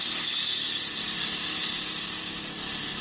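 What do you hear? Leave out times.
Small Honda 5 hp gas engine of an ATV-mounted limb trimmer running steadily at cutting speed, spinning a stack of belt-driven 13-inch saw blades. Several brief louder bursts come as the blades cut into limbs and brush.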